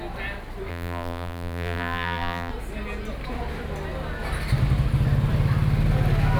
Shijian St., Changhua City - street
Students gather at noon meal streets, Binaural recordings, Zoom H4n+ Soundman OKM II
Changhua County, Taiwan